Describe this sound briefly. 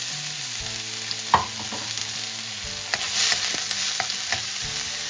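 Finely chopped ginger and garlic sizzling steadily in hot refined oil in a pan, stirred with a wooden spatula, with a few sharp clicks along the way.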